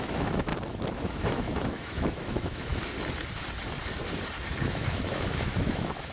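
Wind rushing over the microphone in uneven gusts, mixed with the hiss of skis sliding on packed snow.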